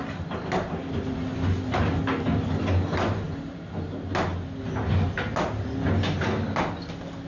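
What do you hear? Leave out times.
Case SR220 skid steer loader's diesel engine running steadily, with repeated knocks, clatters and scrapes as broken brick pavers and rubble are dug and pushed.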